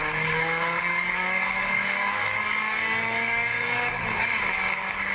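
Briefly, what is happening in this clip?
BMW 2002 race car's inline-four engine at full throttle, heard from inside the cabin. Its pitch climbs through the gears and drops at each shift.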